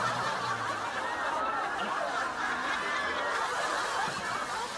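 Audience laughing, many voices together.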